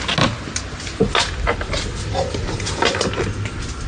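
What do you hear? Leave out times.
Scattered clicks and knocks of cooked crab shells being cracked and handled in a stainless steel bowl.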